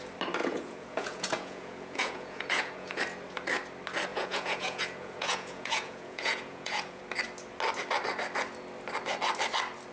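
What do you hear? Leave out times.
Flint dagger being knapped by hand: bursts of quick rasping, scraping strokes on the flint, broken by a few sharp single clicks.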